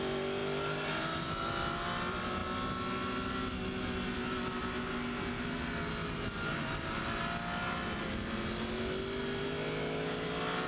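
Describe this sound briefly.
Triumph Daytona 675's inline-three engine heard on board at riding speed, its revs rising and falling with throttle and gear changes, over a steady rush of wind.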